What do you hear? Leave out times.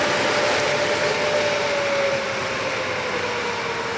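Ludmilla-type (class 231/232) diesel locomotive running past.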